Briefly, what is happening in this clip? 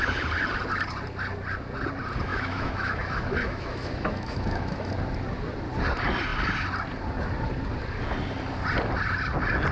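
Wind buffeting the microphone over the steady low hum of a boat engine, with waves sloshing against the hull.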